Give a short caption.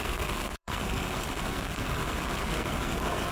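Steady rain and wind on a wet city street, an even rushing noise.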